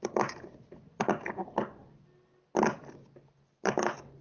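Silicone pop-it fidget toy, its bubbles pushed through with fingertips: sharp little pops coming a few at a time, in about five bunches with short pauses between.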